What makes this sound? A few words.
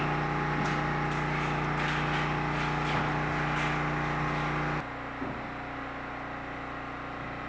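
machine hum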